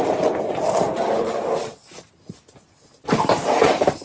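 Fabric luggage being handled: about two seconds of rustling, a short pause, then a few quick knocks and clicks as a soft-sided suitcase is grabbed by its handle near the end.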